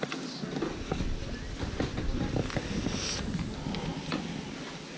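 Scattered light clicks and knocks of handling and movement, with a low wind rumble on the microphone for a couple of seconds near the middle.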